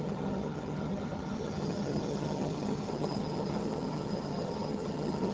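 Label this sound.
floor grinder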